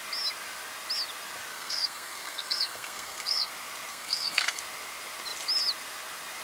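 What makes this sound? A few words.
bird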